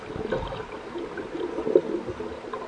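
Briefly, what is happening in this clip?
Muffled underwater sound picked up by a submerged camera: water sloshing and bubbling.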